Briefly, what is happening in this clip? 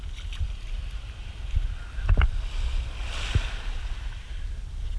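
Wind rumbling on the microphone over small waves washing onto a sandy shore.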